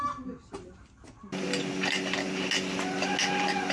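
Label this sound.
chicken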